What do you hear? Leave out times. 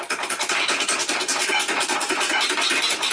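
A hydraulic bottle-jack press bending a flat steel bar over two pipe rollers.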